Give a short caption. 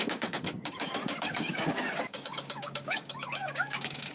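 Rapid clicking, tapping and clatter of steel scaffold tubes and wooden planks being handled and knocked into place while setting up formwork for a concrete floor. Voices come through at times.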